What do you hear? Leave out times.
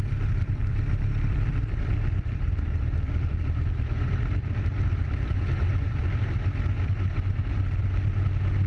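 Briggs & Stratton Animal single-cylinder four-stroke kart engine running flat out at racing speed, heard close up from an onboard camera, a steady drone with no breaks.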